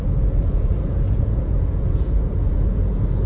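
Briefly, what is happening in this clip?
Steady in-cabin rumble of a 2024 Hyundai Creta's 1.5-litre diesel and its tyres, cruising at about 65 km/h.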